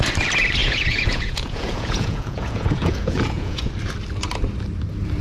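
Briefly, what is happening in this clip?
Handling noise on a kayak while a small bass is reeled in out of a water-hyacinth mat: scattered knocks and clicks of the baitcasting reel and rod against the boat, with rustling.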